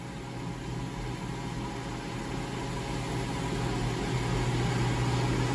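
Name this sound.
engine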